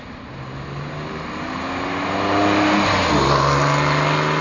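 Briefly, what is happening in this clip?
2006 Porsche 911 Carrera 4's 3.6-litre flat-six engine as the car drives past.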